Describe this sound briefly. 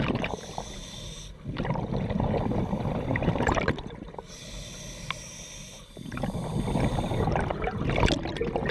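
A scuba diver breathing through a regulator underwater.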